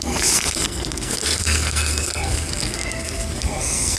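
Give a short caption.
Plastic bag of grated cheese crinkling as it is handled and tipped over a plate.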